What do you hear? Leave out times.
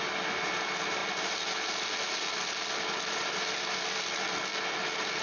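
Hoover WindTunnel self-propelled bagless upright vacuum (model U6630) running steadily with a constant whine, drawing through its hose while the hand tool sucks debris off carpet.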